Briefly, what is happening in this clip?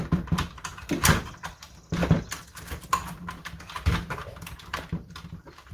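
Irregular clicks, taps and knocks of hard plastic parts being handled and fitted inside the opened housing of a Nerf Vulcan blaster.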